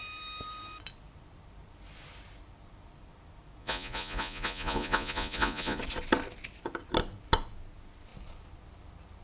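Gas torch flame hissing for about a second and a half, then cutting off with a click. After a quiet gap, a screwdriver grinds and clicks metal on metal for about three seconds as it turns a fitting on an old, corroded brass toy-locomotive boiler, followed by a couple of single clicks.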